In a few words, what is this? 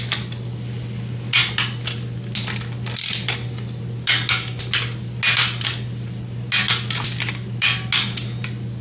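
torque wrench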